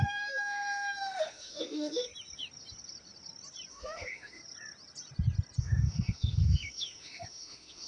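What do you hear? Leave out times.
Outdoor bird chorus.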